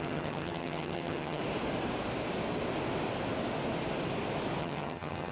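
Steady, even noise of a large indoor exhibition hall, with no single sound standing out; it dips briefly about four and a half seconds in.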